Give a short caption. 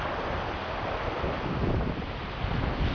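Whitewater rapids rushing and splashing around a kayak, with wind buffeting the microphone.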